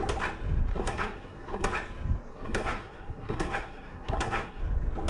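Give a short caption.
Yamaha YBR125 single-cylinder engine being turned over again and again for a wet compression test, with oil in the cylinder and a compression gauge in the spark plug hole.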